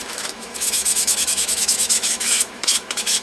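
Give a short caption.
Fine-grit abrasive pad rubbed by hand over a cast resin-and-burl handle, hand sanding.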